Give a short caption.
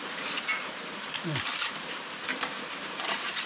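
Steady rain falling on a corrugated metal roof, with many scattered sharp clicks and light knocks on top.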